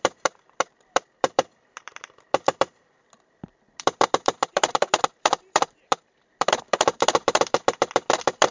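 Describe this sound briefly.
Close rapid rifle fire: long strings of quick shots with short pauses between them.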